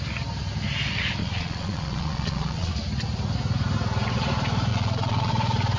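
An engine running off-screen, low and steady, growing louder from about four seconds in, with a thin higher whine joining it near the end.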